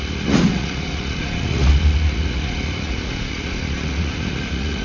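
TVS Apache 200 4V's single-cylinder engine running steadily while the motorcycle rides over a dirt road, with two short thumps about half a second and two seconds in.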